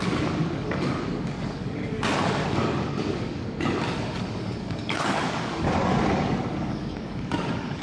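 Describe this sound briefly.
Badminton rally.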